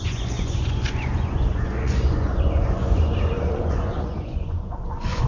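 Low rumble of wind on the microphone, with faint bird calls over it.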